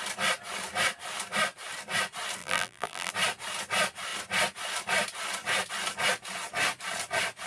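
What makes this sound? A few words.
handsaw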